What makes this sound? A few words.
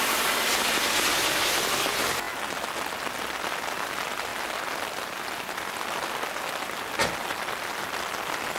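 rain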